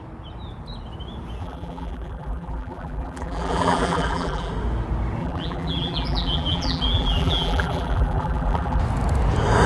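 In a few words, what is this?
breathing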